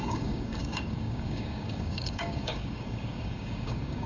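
Feeler gauge blade working between the rocker arm and valve stem of a Briggs & Stratton Intek 19.5 HP engine as the valve clearance is checked. It gives a few light metal clicks about one, two and a half and four seconds in, over low background noise. The blade drags in the gap, a sign the clearance is set about right at 0.004 in.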